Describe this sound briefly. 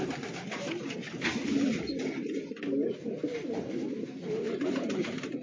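A flock of domestic pigeons cooing together, a dense, continuous low murmur of overlapping coos.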